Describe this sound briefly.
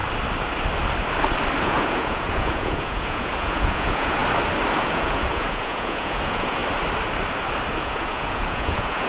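Wind and the rushing of choppy, wind-driven sea water past a ferry. The rushing swells and fades irregularly.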